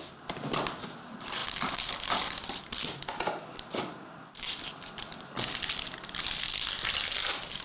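Foil trading-card pack wrappers crinkling and tearing as they are opened by hand, in irregular bursts, with a cardboard card box handled at the start.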